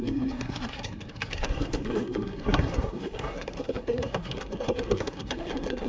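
Domestic racing pigeons cooing, with scattered clicks and taps and one louder knock about two and a half seconds in.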